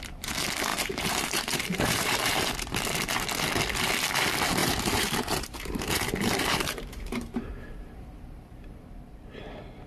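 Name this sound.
plastic bag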